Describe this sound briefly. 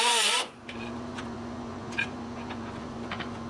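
Handheld cut-off wheel cutting rusty sheet steel in several bursts: a high whine whose pitch sags and recovers as the disc bites into the panel. A quieter steady hum runs between cuts.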